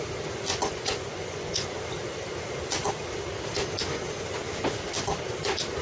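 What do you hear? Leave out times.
Sharp, dry clicks, many in quick pairs, at an uneven pace: a microswitch trigger being pressed and released over and over, with the small relays on the spot-welder timer board clicking as the circuit is tested.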